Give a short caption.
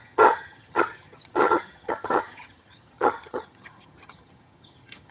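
A German Shepherd–Pitbull mix dog chewing raw meat and bone from a steel bowl.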